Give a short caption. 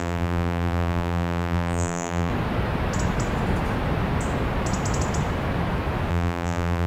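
Steady rush of sea surf.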